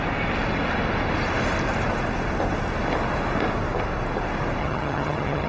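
Steady background noise of room ambience, with a faint click about three seconds in.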